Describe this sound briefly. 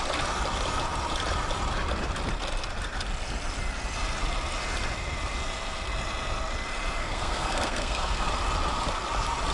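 Riding an electric dirt bike on a dirt trail: heavy wind buffeting on the microphone, with the electric motor's thin whine rising and falling in pitch as the speed changes.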